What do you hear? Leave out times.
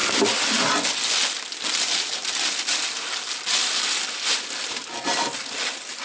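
Thin plastic bag crinkling and rustling, in uneven crackles, as rubber-gloved hands peel it open from around a cast iron pan that has soaked for hours in oven cleaner.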